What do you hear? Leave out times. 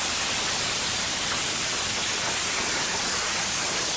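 CNC oxy-fuel flame-cutting torches burning through thick steel plate: a loud, steady hiss of the cutting jet. A faint low hum runs underneath.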